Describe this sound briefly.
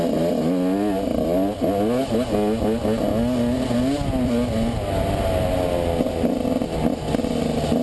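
Yamaha YZ125 two-stroke single-cylinder engine revving while being ridden, its pitch rising and falling over and over as the throttle opens and closes.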